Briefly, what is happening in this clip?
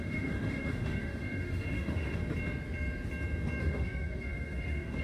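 Container freight train's wagons rumbling and clacking over a level crossing, with the crossing's warning bell ringing steadily on top as a high, unchanging tone.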